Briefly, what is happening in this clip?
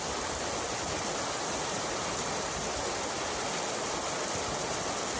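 Shallow, fast river rushing over a rocky bed, a steady, even roar of white water.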